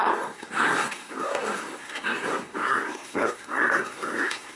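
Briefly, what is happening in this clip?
A litter of puppies play-fighting.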